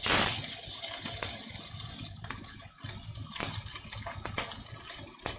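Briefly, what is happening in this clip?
Chicken pieces frying in oil in a cast-iron skillet.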